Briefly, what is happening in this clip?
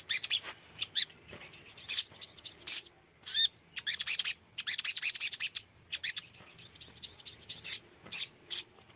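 Male olive-backed sunbird singing: quick bursts of high, thin chirps and rapid trills, one after another with short pauses between them.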